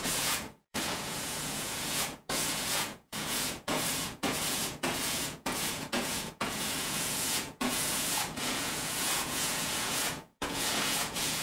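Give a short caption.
A wide bristle paintbrush scrubbing paint onto a stretched canvas, a dry rasping rub.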